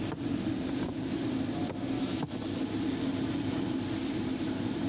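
Loud, steady roar of a gas wok burner at a commercial wok range.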